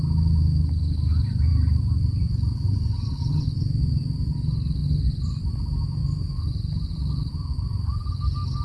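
Steady high-pitched insect drone with faint, short bird calls repeated now and then, over a loud low rumble.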